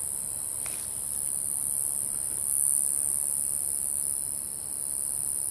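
Steady, high-pitched chorus of night crickets, an unbroken shrill drone. Two brief clicks sound about a second apart near the start.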